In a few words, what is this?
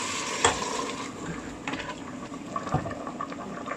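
liquid pouring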